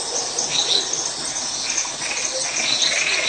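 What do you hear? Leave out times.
Night chorus of crickets trilling steadily and high, with tree frogs calling over it in clusters of short repeated notes.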